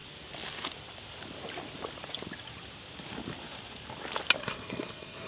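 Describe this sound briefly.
Rustling and handling of a wet fish sling with small splashes of water as a carp is let back into the lake.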